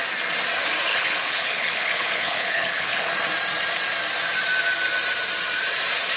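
Chrysler 318 (5.2-litre) small-block V8 idling steadily, with a faint high whine that wavers a little in pitch. Its flex plate runs clear now that the bent engine-to-transmission cover plate has been cut away, so there is no scraping.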